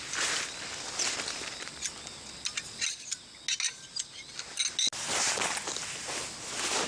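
A run of short, sharp clacks as the sections of a tarp pole are pulled apart and folded together, among soft footsteps and shuffling on grass. Near the end, a tent peg is worked loose from the turf.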